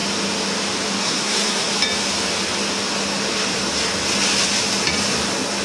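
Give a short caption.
Chicken and green vegetables sizzling steadily in a frying pan of hot coconut oil, stirred with a wooden spatula, over a constant low hum.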